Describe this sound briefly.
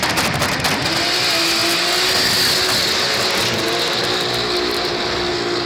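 A 1000 hp Chevrolet Opala drag car doing a burnout: the engine is held at high revs while the rear tyres spin and squeal.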